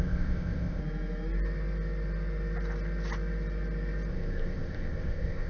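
Wood lathe motor running steadily with a steady hum, spinning a yew bowl while it is hand-sanded. Its pitch steps up slightly about one and a half seconds in.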